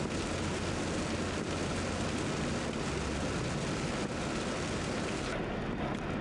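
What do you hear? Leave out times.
Heavy rain pouring on a car's roof and windshield.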